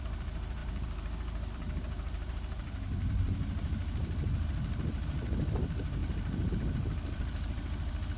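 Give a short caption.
Boom lift's engine running steadily.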